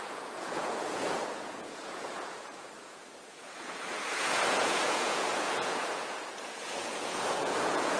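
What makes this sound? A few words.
ocean waves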